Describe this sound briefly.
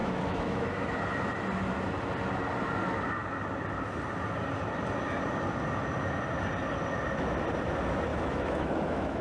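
Electric city trams running on street track and passing close by, a continuous rumble of wheels on rail with a thin, steady wheel squeal at times.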